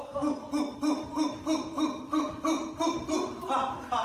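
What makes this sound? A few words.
human voice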